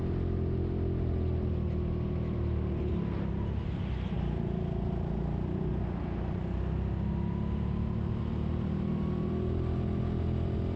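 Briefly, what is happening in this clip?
Go-kart engine heard from on board while racing.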